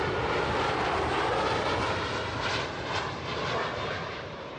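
Jet airliner passing low overhead on its landing approach: a loud rushing engine noise that swells to a peak about a second in and then slowly fades.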